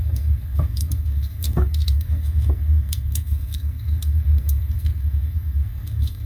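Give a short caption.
Light clicks and rustles of fingers handling and twisting stripped copper wire ends together for a splice, over a steady low rumble.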